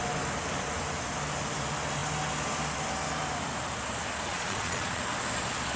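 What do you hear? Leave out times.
Steady motor drone from a cabin boat's twin outboard engines running past at speed, blended with highway traffic noise.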